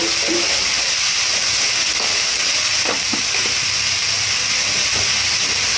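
Sliced onions sizzling steadily in hot oil in a large metal pot as they are sautéed soft. A metal spatula stirs them, giving a few short knocks and scrapes against the pot, the strongest near the end.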